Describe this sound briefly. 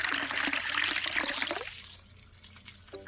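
Pork neck bone broth poured into a pot of vegetables and meat, splashing steadily.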